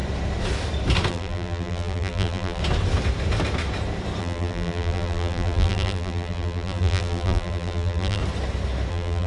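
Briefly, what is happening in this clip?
Scania single-deck bus's diesel engine running hard under way, heard from inside the saloon, with frequent body and fitting rattles and knocks.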